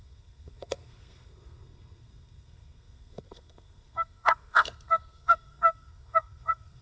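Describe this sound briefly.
Turkey yelping.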